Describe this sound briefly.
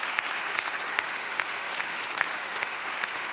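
Audience applauding.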